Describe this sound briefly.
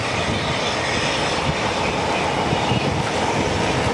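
Passenger coaches of a heritage excursion train rolling past at speed.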